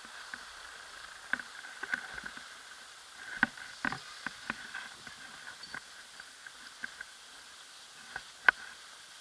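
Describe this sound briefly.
Skis sliding over packed snow.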